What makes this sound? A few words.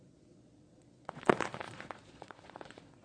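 pebbles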